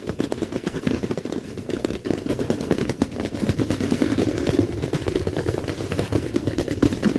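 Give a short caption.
Continuous close crackling rustle of cucumber leaves and vines being pushed aside and handled while cucumbers are picked, with a few sharper knocks.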